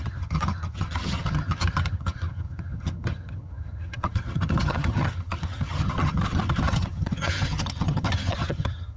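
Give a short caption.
Hands working a wire in behind plastic dashboard trim in a car footwell: irregular rustling with scattered clicks and knocks.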